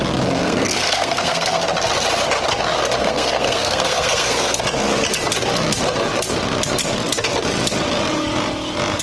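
Two Beyblade Burst tops fitted with 3D-printed metal rims, whirring steadily as they spin and scrape around a plastic stadium, with many sharp clicks as they clash. The whirring eases a little near the end.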